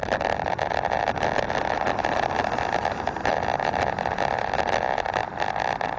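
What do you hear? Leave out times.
Riding noise from a pedalled vehicle rolling along: a steady rolling hum with constant small rattles and clicks.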